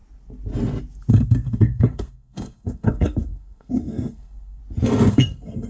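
Rusty cast-iron meat grinder being handled on a wooden bench, making a run of metal knocks and clinks as the body is turned and the auger shaft is grasped in its barrel. A longer grating scrape comes about four and a half seconds in.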